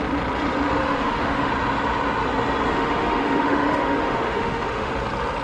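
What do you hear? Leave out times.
Millport Model 2S knee mill's 2 HP three-phase motor and spindle running steadily, a hum with several steady tones.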